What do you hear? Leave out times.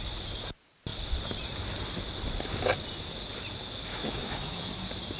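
Steady high-pitched drone of crickets, with a few faint light taps from a spoon scooping dessert out of a clay pot.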